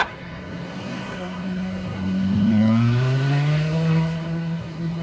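Ferrari 458 Italia's V8 accelerating hard as the car pulls away, its pitch climbing, dropping at an upshift about two and a half seconds in, then climbing again. A brief, loud beep sounds just before the engine builds.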